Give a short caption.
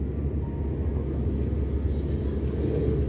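Steady low rumble of a car's engine and tyres on the road, heard from inside the moving car.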